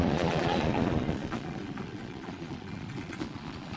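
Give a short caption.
Diesel train horn.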